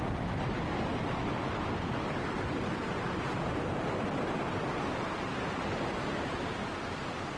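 Small waves washing up the sand at the water's edge: a steady hiss of surf that swells briefly about three seconds in.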